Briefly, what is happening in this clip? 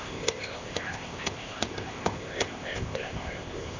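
Background voices talking faintly over steady outdoor noise, with scattered sharp clicks and knocks throughout.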